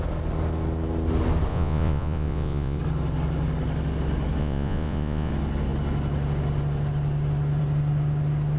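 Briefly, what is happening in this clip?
Caterpillar diesel engine of a Peterbilt semi truck pulling hard as the rig gains highway speed, heard from inside the cab.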